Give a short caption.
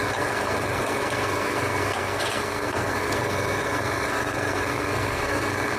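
Air ratchet with a deep-well socket running a nut down: a steady running drone.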